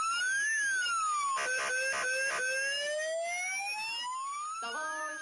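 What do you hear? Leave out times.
A siren wailing.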